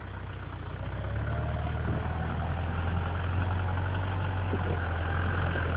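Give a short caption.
Farm tractor's diesel engine running under load during snow clearing, louder for two stretches as it works.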